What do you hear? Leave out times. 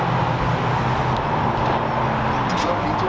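Steady road-traffic noise, a constant hum and rush that starts abruptly and holds level throughout.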